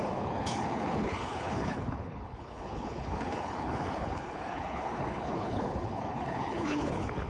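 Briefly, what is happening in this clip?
Interstate highway traffic.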